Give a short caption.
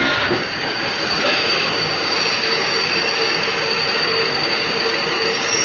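CNC vertical machining centre running, with a steady high whine over continuous machine noise while a twist drill works on a copper flange.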